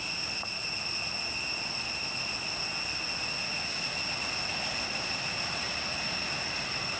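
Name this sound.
ambience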